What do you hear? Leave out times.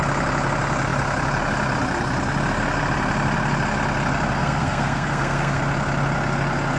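Volvo FL6 truck's diesel engine running steadily with a constant low hum while its truck-mounted knuckle-boom crane is operated.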